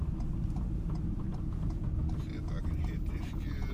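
Steady low road and engine rumble inside a moving vehicle's cabin, with faint voices in the second half.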